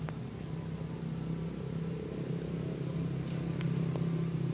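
A steady low motor drone that swells a little toward the end, with a few faint clicks.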